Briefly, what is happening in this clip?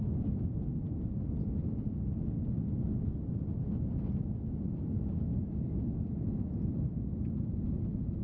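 Cabin noise of an Airbus A330-300 during its takeoff run and lift-off: the engines at high thrust and the rumble of the roll, a steady, loud low rumble heard inside the cabin.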